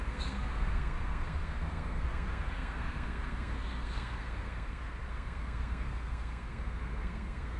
Zhiben, Taitung City - Environmental sounds
Traffic Sound, Town, Plaza in front of the temple, Environmental sounds, Binaural recordings, Zoom H4n+ Soundman OKM II ( SoundMap20140117- 3)
Taitung County, Taiwan